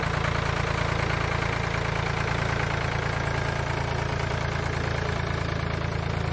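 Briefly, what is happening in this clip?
Ford 3000 tractor engine running steadily as the tractor drives.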